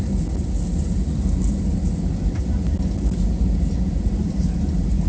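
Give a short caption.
Airbus A320 cabin noise near the wing: a steady low rumble from the engines and airframe, with a faint steady whine above it, neither rising nor falling.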